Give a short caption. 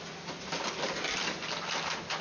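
Gift wrapping paper rustling and crinkling as presents are unwrapped, an irregular run of short crackles.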